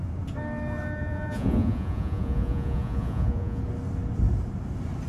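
Osaka Metro New Tram rubber-tyred automated people-mover train standing on an elevated guideway, with a steady low hum. About half a second in, a single pitched tone sounds for about a second. A clunk follows, then a faint steady whine.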